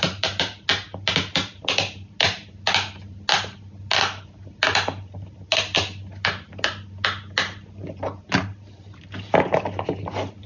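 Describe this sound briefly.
Silicone pop-it fidget toys being pressed by fingers.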